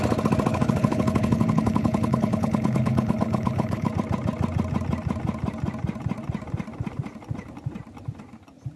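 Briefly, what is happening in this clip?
Petter-type diesel engine running with a steady, even beat while it drives a belt-driven water pump.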